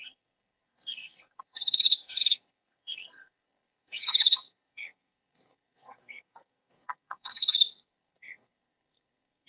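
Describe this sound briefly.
A katydid calling loudly.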